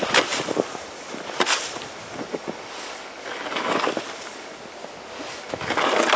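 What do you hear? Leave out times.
Snow being scraped and shoved with a long-handled tool.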